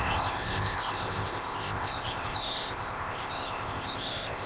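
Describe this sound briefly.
Many small birds chirping and twittering over a steady low rumble and hiss, with a faint steady whine underneath.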